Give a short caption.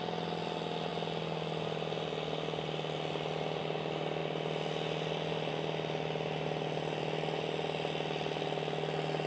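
Antique tractor engine pulling the sled at full throttle.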